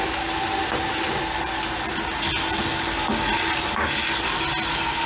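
Ground beef with diced tomato and green pepper sizzling in a stainless steel frying pan while a wooden spoon stirs and scrapes through it. There is one sharp knock about three and a half seconds in.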